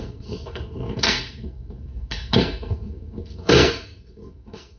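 Plastic clips snapping into place as an inner door panel and its wire harness are pressed back onto a Toyota GR Supra's door. There are four sharp snaps about a second apart, with fainter clicks between them, and the loudest snap comes a little under four seconds in.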